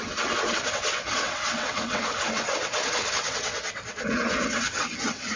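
Badger shaving brush working lather into stubble on the face: a steady, scratchy rubbing of the bristles against skin and whiskers, which grows louder for a moment past the middle.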